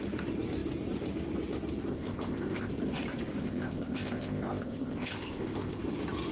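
Milking parlour machinery running: a steady low mechanical drone with short clicks and hisses scattered irregularly through it.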